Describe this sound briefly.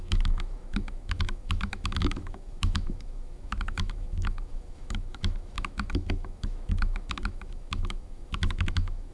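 Fast, continuous typing on a NuPhy Halo75 mechanical keyboard fitted with NuPhy NightBreeze linear switches and PBT double-shot keycaps.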